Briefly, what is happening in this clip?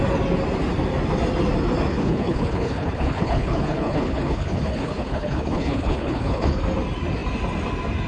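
R188 subway train on the elevated 7 line running through the station.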